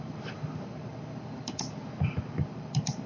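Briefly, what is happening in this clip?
Computer mouse clicking.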